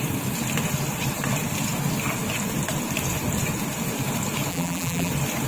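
Chopped onions sizzling in oil in a dark wok-style pan, stirred with a plastic spatula that clicks against the pan a few times in the first half.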